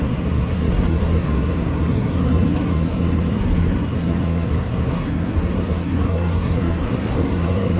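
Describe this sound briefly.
Diesel bus engine and road noise heard inside the cabin of a fast-moving KSRTC Minnal bus: a steady drone with a low engine note that shifts slightly now and then.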